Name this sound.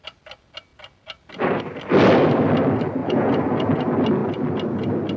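clock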